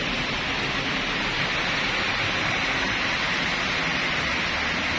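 Steady, even hiss with a faint low hum underneath.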